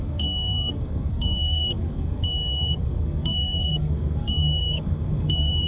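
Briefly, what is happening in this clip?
A crashed FPV racing quadcopter's lost-model beeper sounding.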